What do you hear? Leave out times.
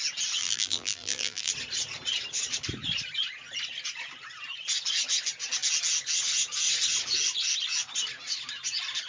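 A large flock of budgerigars chattering and warbling continuously, a busy, high-pitched mix of many overlapping calls.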